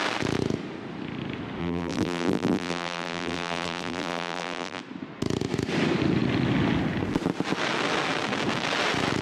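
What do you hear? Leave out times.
Professional fireworks display firing at a rapid rate: a dense, continuous barrage of bangs from bursting aerial shells and comets.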